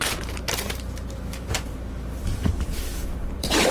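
A few light clicks of handling on a tabletop, then near the end a rubbing, scraping noise as a cardboard trading-card box is taken hold of and slid across the table mat.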